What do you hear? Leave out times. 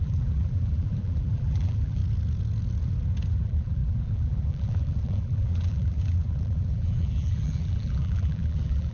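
Steady low rumble of a long stream of motorcycles passing below.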